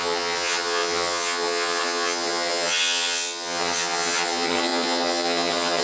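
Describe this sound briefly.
Panasonic MC-E42N upright bagged vacuum cleaner's 650-watt motor running and drawing air through the open hose.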